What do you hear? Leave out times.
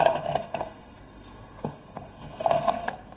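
Kitchenware clattering as a plate of spice ingredients is tipped and scraped into a plastic blender jar: scattered light knocks and clinks.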